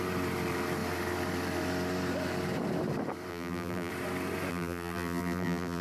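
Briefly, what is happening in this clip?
Small outboard motor running steadily with the boat under way, a constant engine drone with several even tones.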